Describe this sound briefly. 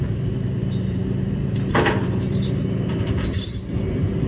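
Flatbed tow truck's engine running steadily while its tilting bed is set down for loading.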